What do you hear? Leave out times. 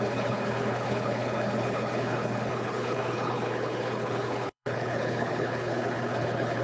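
Diamond DA40 single-engine light aircraft's engine and propeller running steadily in flight, a constant drone heard inside the cockpit.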